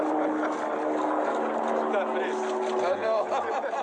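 Several people talking over one another, with a steady mechanical hum under the voices that stops about three seconds in.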